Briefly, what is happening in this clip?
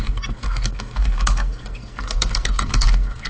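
Computer keyboard typing in irregular runs of keystrokes, over a steady low hum.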